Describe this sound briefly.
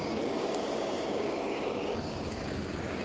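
Handheld gas torch burning with a steady, loud rushing roar as its flame chars the skin of a tomato.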